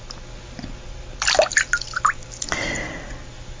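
Water poured from a hand-held shell, falling into water below as a few quick drips and plinks, then a short trickle near the end.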